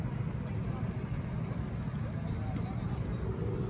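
Go-kart engines running, heard as a steady low rumble, with faint voices over it.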